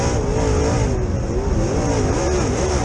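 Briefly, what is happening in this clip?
Dirt super late model's V8 race engine heard from inside the cockpit, revving up and down in pitch as the throttle is worked through the turns, with several brief lifts off the throttle.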